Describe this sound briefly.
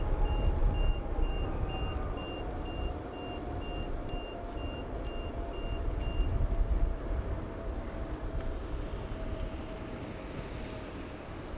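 Boeing 777 freighter's twin GE90 turbofan engines running as the jet rolls down the runway in a rejected takeoff test: a steady rumble with a whining fan tone that slowly falls in pitch.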